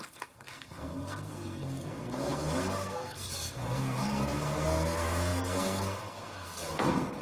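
A motor engine running, its low hum rising and falling in pitch over several seconds, then a single sharp knock near the end.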